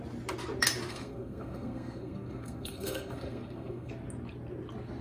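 Milk poured from a plastic gallon jug into a plastic measuring cup, after a sharp click about half a second in as the jug's cap comes off. A dishwasher hums steadily underneath.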